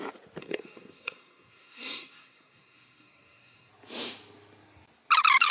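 Soft footsteps and handling noise with two audible sniffs or breaths, about two seconds apart. About a second from the end, a loud, high, warbling sound starts abruptly and drowns them out.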